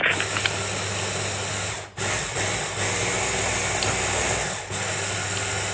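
Hand blender with a chopper bowl attachment running in pulses, chopping a wild garlic and herb sauce. The motor cuts out briefly about one and a half seconds in and again about four and a half seconds in, then starts again each time.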